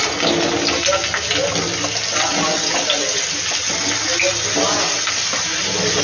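Pumpkin chunks dropped into hot oil in a kadai, sizzling steadily, with a few light knocks as pieces land in the first seconds.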